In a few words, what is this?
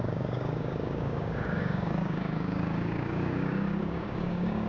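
motorcycle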